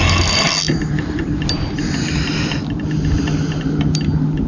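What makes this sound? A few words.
fishing reel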